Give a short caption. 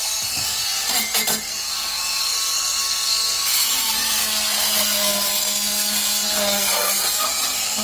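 Corded Chicago Electric oscillating multi-tool running with a flexible stainless-steel scraper blade, scraping old rubber sound deadening off a car's metal floor pan.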